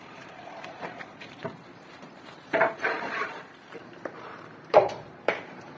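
Plasterer's trowel scraping and spreading wet gypsum plaster over a metal-lath wall, with several sharp knocks of the tool against the wall, the loudest about three and five seconds in.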